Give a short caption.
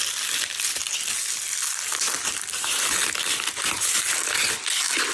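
Plastic courier mailer bag crinkling and rustling as it is handled and cut open with scissors.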